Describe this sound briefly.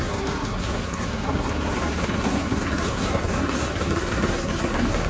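Massey Ferguson 385 tractor's four-cylinder diesel engine running steadily as the tractor is driven slowly, heard from the driver's seat.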